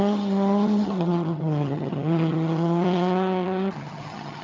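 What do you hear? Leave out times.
Historic rally cars driven hard on a stage, engines revving high and dropping back again and again through gear changes as they pass.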